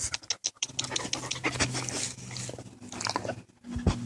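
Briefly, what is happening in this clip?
A six-month-old brindle puppy panting close up, in quick irregular breaths.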